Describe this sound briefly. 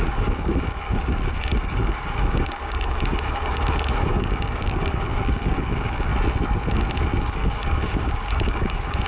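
Wind rushing and buffeting over a bike-mounted action camera's microphone at racing speed, with the hum of tyres and drivetrains from a pack of fixed-gear bikes.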